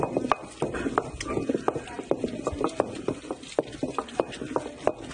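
Heavy stone pestle pounding chopped raw meat in a large stone mortar, mincing it. It knocks at an uneven rhythm of about three strikes a second.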